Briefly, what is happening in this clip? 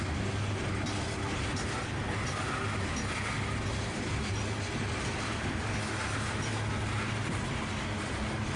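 Loaded coal hopper cars of a freight train rolling past, a steady rumble of steel wheels on rail with scattered clicks and clanks.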